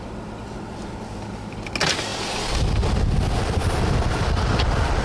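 Slow-moving car heard from the cabin: a steady low hum with a sharp knock about two seconds in. From about three seconds in, a much louder low rumble of wind buffeting the microphone at the open side window.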